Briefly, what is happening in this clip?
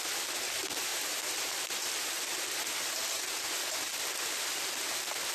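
Pouring rain falling through woodland as a steady hiss.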